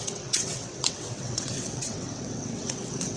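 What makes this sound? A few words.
twigs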